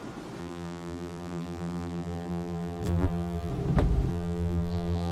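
Car driving along a road: steady engine and tyre noise that grows louder, with two sharp knocks a second apart near the middle.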